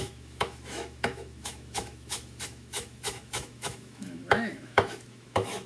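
Chef's knife chopping green bell pepper on a wooden cutting board: quick, even knocks about three a second. After about four seconds they give way to a few louder, slower knocks.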